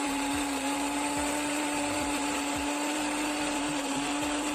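Electric mixer-grinder running steadily at one pitch, puréeing boiled carrots in milk in its jar.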